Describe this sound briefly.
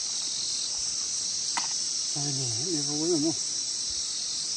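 Steady high-pitched insect chorus.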